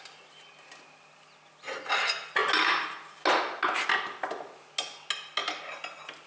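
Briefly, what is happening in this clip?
Socket wrench clinking and clanking on the steel bolts and eccentric bodies of an Allis-Chalmers power-shift wheel rim while the mounting bolts are tightened. It comes in irregular groups of sharp metal clinks.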